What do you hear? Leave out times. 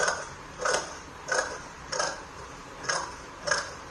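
Large tailor's shears cutting through doubled black cloth.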